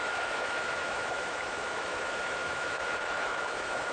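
Steady hiss of an open two-way radio channel, with a thin high whine held on one pitch throughout.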